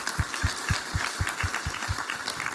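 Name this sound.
applause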